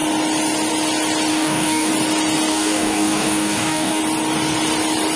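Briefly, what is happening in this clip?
Black+Decker electric pressure washer running, its pump motor giving a steady hum over the hiss of the water jet.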